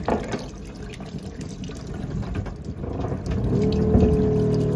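Water running from a tap into a stainless-steel sink, splashing over squid being rinsed by hand. A bit over two and a half seconds in, a steady hum joins beneath the running water.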